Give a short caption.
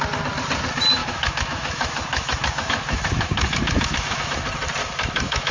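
Hinota HG Gold 155 DI walking tractor's direct-injection diesel engine running under load while it pulls a plow through dry soil.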